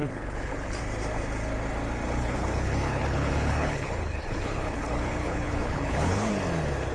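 Motorcycle engine running as the bike rides along a gravel track, under a steady rushing noise; about six and a half seconds in, the engine note rises and falls briefly.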